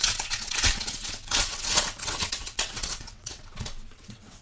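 Foil wrapper of a Select Soccer trading-card hobby pack being torn open and crinkled by hand: a dense run of crackles and rips that dies down about three and a half seconds in.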